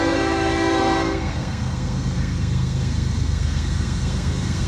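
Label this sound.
train horn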